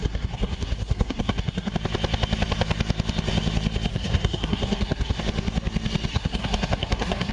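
Agusta-Bell AB212 helicopter hovering close by: its two-bladed main rotor beats in a fast, even chop over the steady tone of its twin turbine engines.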